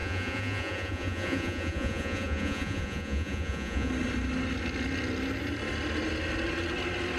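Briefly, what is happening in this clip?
Pro late model race car's V8 engine at racing speed.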